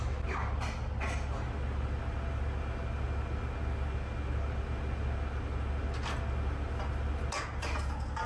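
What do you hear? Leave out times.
Log truck's diesel engine idling steadily, with scattered metal clanks and rattles from the trailer hoist's hook, chain and the trailer's steel frame.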